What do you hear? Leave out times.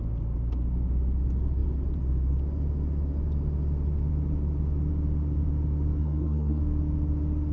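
Car interior noise while driving: a steady low rumble of engine and tyres, with an even engine hum.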